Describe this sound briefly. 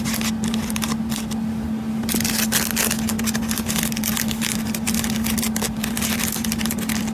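Small clear plastic bags and paper die-cuts being handled, crinkling and rustling, with scattered light clicks and taps.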